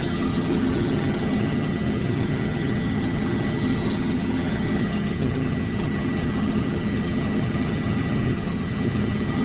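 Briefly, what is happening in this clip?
Combine harvester running steadily while harvesting, heard from inside the cab: a constant engine and machinery drone with a deep hum and a faint high whine.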